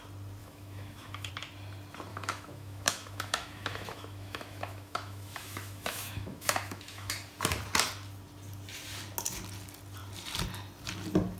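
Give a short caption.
A spoon stirring and tossing shredded cabbage and carrot with flour in a stainless steel mixing bowl: irregular scrapes and clicks against the metal.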